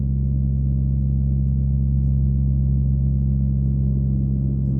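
A loud, steady low drone of several sustained low tones that holds unchanged throughout.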